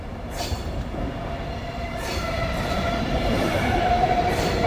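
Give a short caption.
A London Midland Class 350 electric multiple unit rolls over the tracks with a steady rumble.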